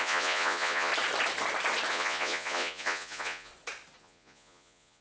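Audience applauding. The applause thins to a few separate claps about two and a half seconds in and dies away.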